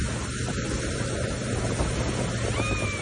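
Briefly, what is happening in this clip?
Suzuki outboard motor running at speed with wind buffeting the microphone and water rushing past the hull.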